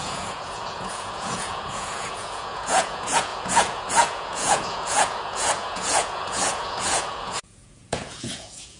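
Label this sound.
pencil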